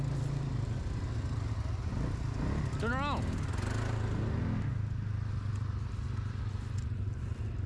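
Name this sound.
ATV engine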